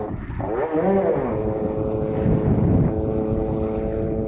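Small two-stroke supermoto motorcycle engine running under way, recorded from the rider's helmet, with a quick rise and fall in revs about a second in.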